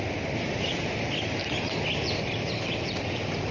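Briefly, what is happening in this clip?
Outdoor ambience: a steady high insect drone.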